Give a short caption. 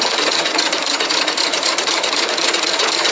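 Computerised domestic sewing machine with a walking foot fitted, sewing a stretch stitch through knit fabric and binding.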